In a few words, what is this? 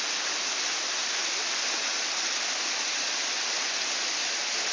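stream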